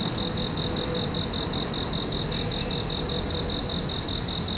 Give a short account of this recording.
In the park, Sound of insects, Zoom H2n MS+XY